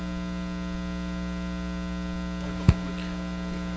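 Steady electrical mains hum with many overtones on the microphone and sound-system line, and one short sharp click about three seconds in.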